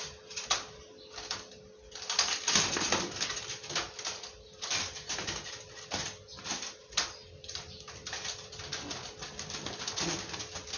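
Javan myna scrambling and flapping inside a wire birdcage as a hand reaches in to catch it: wings beating against the bars and the cage wires rattling in irregular bursts of clicks and rushes.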